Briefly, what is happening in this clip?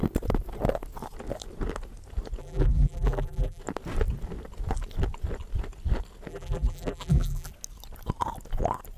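Close-miked biting and chewing of wet chalk: dense crunching and clicking.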